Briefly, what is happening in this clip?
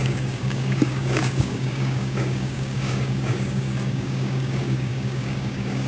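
A steady low mechanical hum, with a few faint light taps and rustles.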